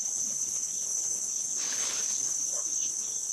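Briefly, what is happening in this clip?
Steady high-pitched chorus of forest insects.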